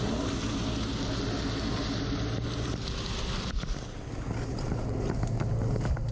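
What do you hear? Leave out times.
A fishing boat's engine and deck machinery running with a steady low hum while the net is hauled aboard.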